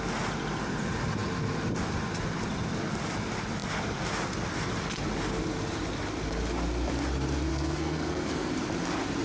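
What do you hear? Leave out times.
Outdoor street ambience.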